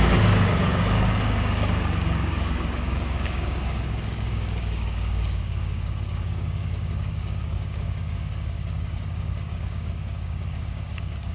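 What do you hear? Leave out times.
Magirus FA 170D11 truck's air-cooled Deutz diesel engine running with its new exhaust.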